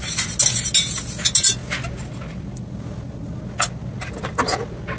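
Light metal clinks of a probe thermometer against a stainless steel melting pot of melted wax, a quick run of them in the first two seconds, then a couple of taps as it is set down, over a steady low hum.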